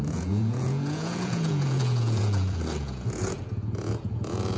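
Wildcat side-by-side UTV engine revving up for about a second and a half, then easing off, and starting to climb again at the very end.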